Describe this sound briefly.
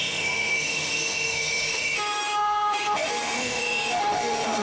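Many car horns honking together in a long, loud, overlapping chorus of steady notes at different pitches, from a slow-moving line of cars, with voices shouting over them.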